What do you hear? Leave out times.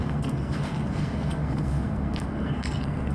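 Close-up eating sounds: a person chewing and biting food with wet mouth noises and scattered sharp clicks and crunches, over a steady low hum.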